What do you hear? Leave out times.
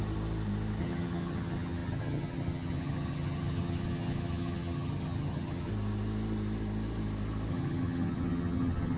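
2003 Honda CBR600RR's 599 cc inline-four idling steadily through an Akrapovic aftermarket exhaust.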